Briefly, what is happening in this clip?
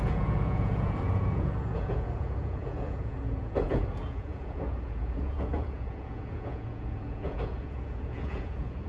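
Diesel railcar running along the track, heard from on board.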